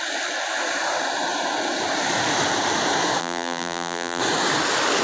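Ocean surf breaking on a beach: a steady rush of waves and whitewater. A single sharp click comes near the end.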